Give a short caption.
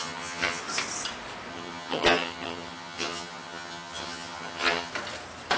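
Stainless steel colander being scrubbed with a dish brush over a galvanized bucket of soapy water.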